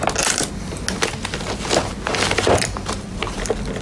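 Handling of a plastic blister tray and a small plastic toy pistol: light crinkling and scraping, a few quick clicks near the start, and one sharp click about two and a half seconds in as the pistol is fitted into a figure's hand.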